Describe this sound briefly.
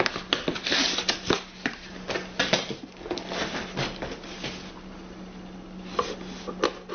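Cardboard shipping boxes being cut open and handled: a knife slitting packing tape, with cardboard flaps rustling, scraping and knocking in quick, irregular bursts. A faint steady hum runs underneath.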